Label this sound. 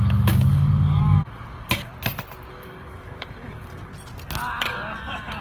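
BMX bike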